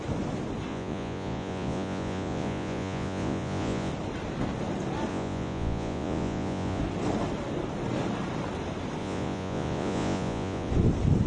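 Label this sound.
wind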